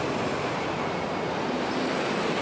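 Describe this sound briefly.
Hong Kong Light Rail vehicle running past on the track.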